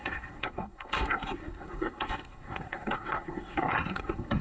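Small waves slapping and lapping against the side of a small fishing boat, with irregular sharp knocks and clicks; the loudest cluster comes about four seconds in.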